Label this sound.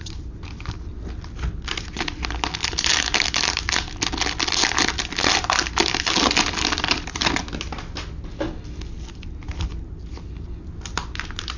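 cellophane wrapper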